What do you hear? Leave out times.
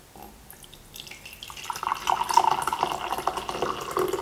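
Green tea being poured from a French press into a ceramic mug: a thin stream of liquid splashing into the cup.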